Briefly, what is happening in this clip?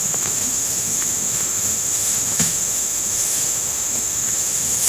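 A steady, high-pitched drone of insects.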